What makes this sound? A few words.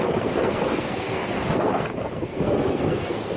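surf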